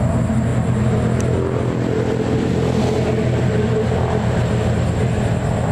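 A steady, low engine drone running throughout.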